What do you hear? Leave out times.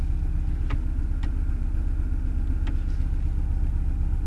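Ford Sierra DOHC four-cylinder engine idling steadily on a cold engine shortly after a winter cold start, heard from inside the cabin.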